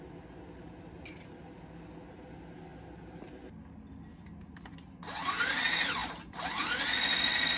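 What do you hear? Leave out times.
Hand blender with a whisk attachment whipping egg whites into meringue in a glass bowl.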